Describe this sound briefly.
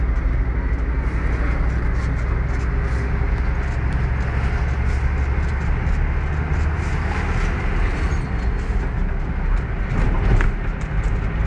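Car driving along a paved road, heard from inside the cabin: a steady rumble of engine and tyre noise.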